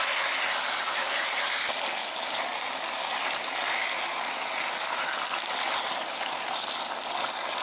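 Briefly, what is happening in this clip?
Pork neck steaks and chopped onions sizzling in a hot enamelled pan as they are turned over with tongs.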